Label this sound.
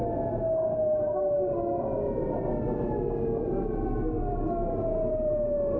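train inverter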